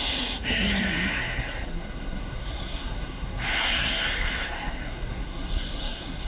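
A man breathing slowly and audibly while holding a stretch. There are two long breaths about a second and three and a half seconds in, with shorter, fainter ones at the very start and near the end.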